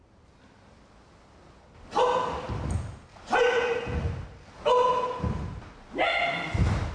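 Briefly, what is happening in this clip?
Karate class drilling punches in unison: each punch is marked by a short, sharp shout and a low thud on the wooden floor.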